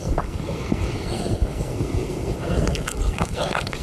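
A Chihuahua licking a man's face: faint scattered mouth clicks, then a quick run of small clicks near the end.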